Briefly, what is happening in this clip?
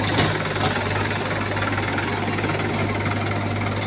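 Diesel engines of farm tractors and a JCB 3DX backhoe loader running.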